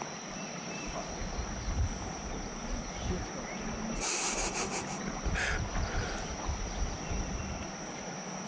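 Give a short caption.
Insects singing in a steady, faint high tone.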